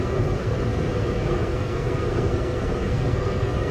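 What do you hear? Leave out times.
Steady cab noise of a Fendt 720 tractor on the move: the engine and drivetrain humming under the HVAC heater fan running full bore.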